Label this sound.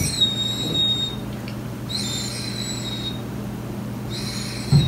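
dog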